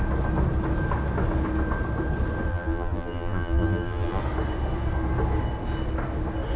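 Tokyo Metro Namboku Line subway train running: a steady low rumble with thin, steady whining tones above it, one higher tone coming in about halfway through.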